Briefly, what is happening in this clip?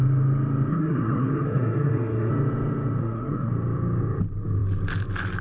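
Powerboat engine running at speed, a loud steady drone heard from the open cockpit.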